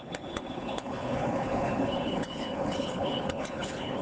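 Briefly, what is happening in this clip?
Metal spatula repeatedly striking and scraping a large flat metal griddle while mashing and chopping pav bhaji vegetables. The clanks come in quick, irregular strokes over continuous street noise and voices.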